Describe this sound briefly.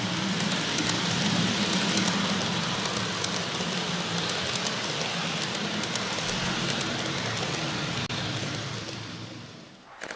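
Model train of container wagons rolling close by on sectional track laid on a floor: a steady rolling rumble with a low hum and fine rapid clicking of wheels over the track.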